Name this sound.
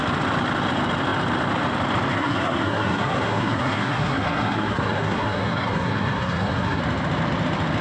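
truck engine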